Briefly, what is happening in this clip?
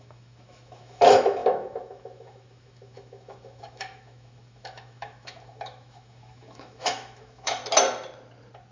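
Irregular metal clinks, knocks and rattles as a steel file is handled and clamped into the vise of an abrasive chop saw, with the saw not running.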